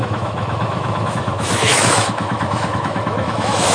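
Motorcycle engine idling with an even low pulse, with two brief rushes of noise, about two seconds in and near the end.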